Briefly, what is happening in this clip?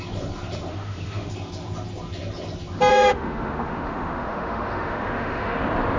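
Steady low hum.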